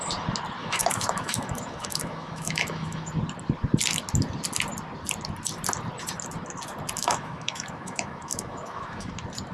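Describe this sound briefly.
Small birds pecking seed on snowy ground close by: a scatter of small clicks and taps from beaks on seed.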